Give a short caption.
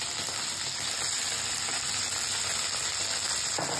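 Cut okra hitting hot refined oil in a kadai.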